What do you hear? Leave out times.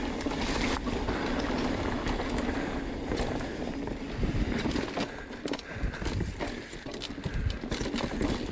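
Mountain bike rolling fast down a dirt forest trail: steady tyre rolling noise with frequent knocks and rattles as the bike goes over bumps.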